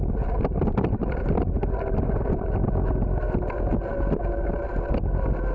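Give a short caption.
Wind buffeting the microphone of a camera mounted on a moving bicycle, with steady low rumble and frequent small knocks and rattles from riding over cracked pavement and concrete path joints.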